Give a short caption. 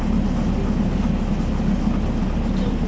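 Cabin sound of a MAN NL202 city bus under way: steady diesel engine drone and road noise.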